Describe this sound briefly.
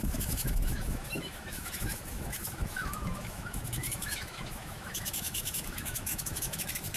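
Snap-off utility knife blade drawn through a thermocol (expanded polystyrene) sheet, giving a rapid scratchy crackle from the foam in several stretches of cutting.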